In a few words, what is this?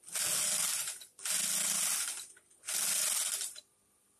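sewing machine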